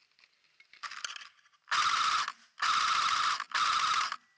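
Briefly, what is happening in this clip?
Airsoft electric gun firing on full auto.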